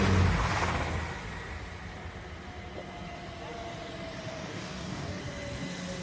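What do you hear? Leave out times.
Class 222 diesel multiple unit passing through the station at speed.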